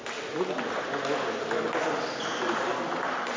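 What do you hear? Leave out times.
Table tennis balls clicking off bats and tables in a reverberant sports hall, many separate strikes from several tables.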